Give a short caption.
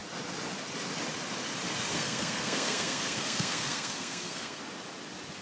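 Ocean surf breaking against a rocky shore.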